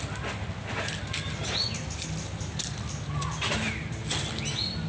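Hens foraging, with scattered clicks and rustles as they peck and scratch in dry leaves and gravel, and a few short high falling chirps.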